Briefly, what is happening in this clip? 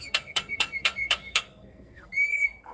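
A Javan myna singing in full voice: runs of sharp clicks and harsh chatter broken by a few short whistles, in bursts with brief pauses between.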